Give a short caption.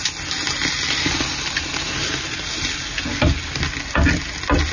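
Egg omelette sizzling steadily in a square egg-roll pan over a gas flame, with wooden chopsticks tapping and scraping against the pan as the egg is rolled up.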